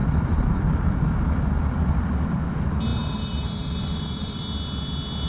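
Yamaha R15M motorcycle's single-cylinder engine running at cruising speed with wind and road noise, heard from a camera on the bike. About three seconds in, a steady high-pitched tone starts and holds.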